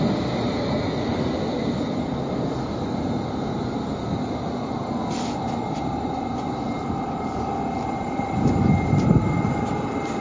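London Underground S8 Stock electric train running into the platform and braking: a steady rumble of wheels on rails with a motor whine that falls in pitch about halfway through and then holds steady. The rumble swells briefly near the end, as the train slows toward its stop.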